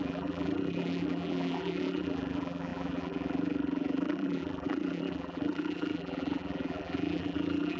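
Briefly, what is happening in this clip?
Yamaha WR450F dirt bike's single-cylinder four-stroke engine being ridden over rough, rocky ground.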